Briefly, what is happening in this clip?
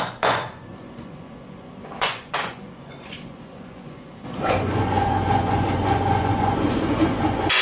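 Metalwork on steel exhaust mounts.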